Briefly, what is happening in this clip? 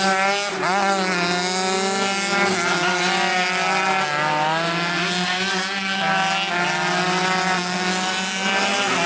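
Several 135cc racing motorcycle engines revving hard, their pitches climbing and dropping as they change gear and pass, over a steady low drone.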